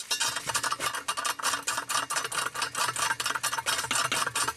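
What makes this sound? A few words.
pipe fittings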